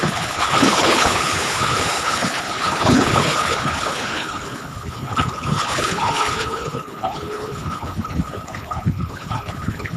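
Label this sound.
waves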